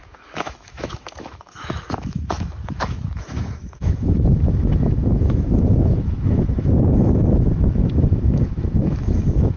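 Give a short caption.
Hiker's footsteps on a rocky mountain trail, quick uneven steps going downhill.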